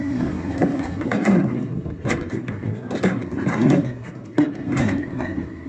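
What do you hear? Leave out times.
Hyundai wheeled excavator working in rock: its diesel engine runs steadily while the bucket scrapes and breaks stone, with irregular knocks and clatters of rock.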